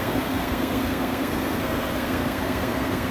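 Steady hum and rushing air of running shop machinery, with one constant low tone and no change throughout.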